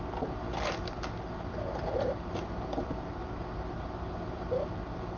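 Steady low hum of room noise, with a few faint scratches and taps about half a second in and again around two and a half seconds in, from cats and kittens clambering on a cardboard box and a sisal scratching post.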